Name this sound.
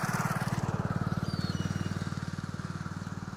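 vehicle engine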